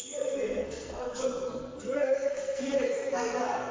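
A man's voice speaking, the words not made out.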